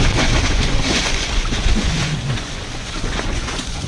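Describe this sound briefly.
Mountain bike riding on a dirt trail strewn with leaf litter: wind rushing over the camera microphone, tyre noise and knocks from the bike. It fades steadily as the bike slows almost to a stop.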